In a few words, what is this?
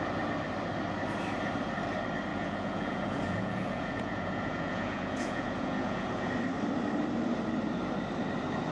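semi truck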